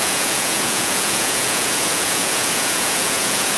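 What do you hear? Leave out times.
Steady rush of a mountain stream cascading through a rocky gorge, an even, unbroken hiss of water.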